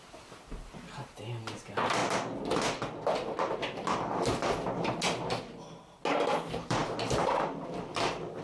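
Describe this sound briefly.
Foosball game in play: quick, irregular clicks and knocks of the ball being struck by the table's players and of the metal rods being slammed and spun.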